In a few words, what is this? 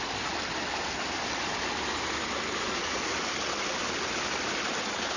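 waterfall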